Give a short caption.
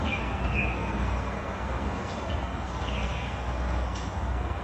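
A steady low rumble of background noise.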